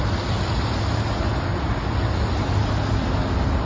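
Wind buffeting a phone microphone outdoors: a steady low rumble with a constant hiss over it.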